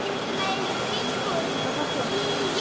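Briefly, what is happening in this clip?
Steady rushing background noise of a waiting hall, with indistinct voices in it and a thin, steady high-pitched whine.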